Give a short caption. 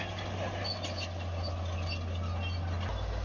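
Shantui bulldozer's diesel engine running steadily under load.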